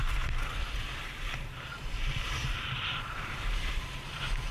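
Skis hissing and scraping over snow during a downhill run, with wind buffeting the camera's microphone and a sharp knock about half a second in.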